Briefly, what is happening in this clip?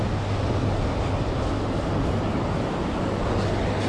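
Steady rush of surf with wind buffeting the microphone.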